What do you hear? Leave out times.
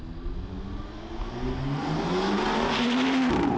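Car engine revved in three short blips, each rising and falling in pitch.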